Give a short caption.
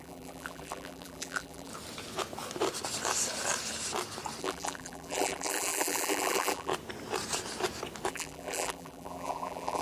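Loud slurps while eating cup ramen.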